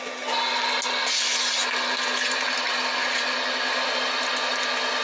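Rubbing and rustling of a waterproofing membrane sheet being pressed and smoothed down by hand, with scattered small clicks, the loudest about a second in. A steady low hum runs underneath.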